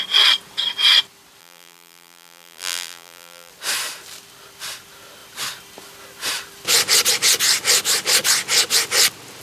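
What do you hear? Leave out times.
Wooden hand plane shaving a round wooden rod.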